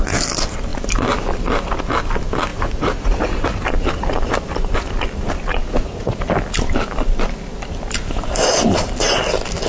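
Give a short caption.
Close-miked eating of whole marinated shrimp: shells cracking and being pulled apart, with crunching bites and wet chewing, in a dense run of small clicks and crackles.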